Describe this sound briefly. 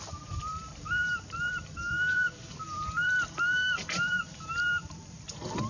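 Baby macaque crying.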